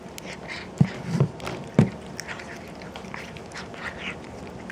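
A domestic cat chewing crunchy dry treats: a run of small, irregular crunches and clicks, with three louder low thumps between about one and two seconds in.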